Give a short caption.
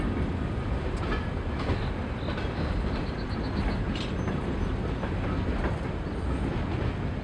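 Norfolk Southern freight train's cars rolling steadily past, their wheels clacking over the rail joints.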